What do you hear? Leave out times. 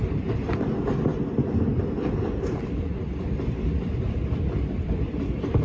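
Onboard an R142 subway car running on elevated track: a steady rumble of wheels on rail, with irregular clacks as the wheels pass over rail joints.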